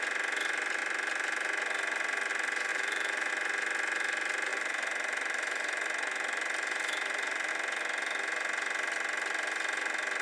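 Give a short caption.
Super 8 film projector running: a steady mechanical whir and hum of its motor and film drive that does not change.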